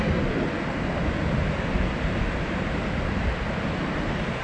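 Ocean surf washing and breaking on a sandy beach, a steady rushing noise, with wind rumbling on the microphone.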